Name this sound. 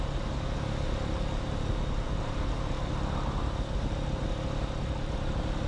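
motorcycle engine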